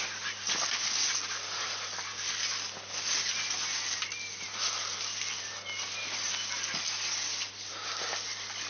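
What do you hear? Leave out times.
Push broom scraping and knocking over stone paving slabs and gravel as a small dog scrabbles at it, a run of irregular scrapes and clicks.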